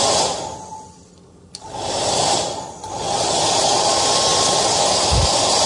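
Handheld hair dryer blowing, a steady rush of air with a faint whine under it. About a second in the sound falls away almost to nothing, comes back after a sharp click, dips once more briefly, then runs steadily.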